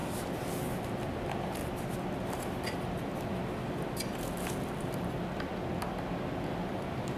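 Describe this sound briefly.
Scattered light clicks, scrapes and plastic rustling from hands handling a recliner's arm cap and its bubble-wrap packaging.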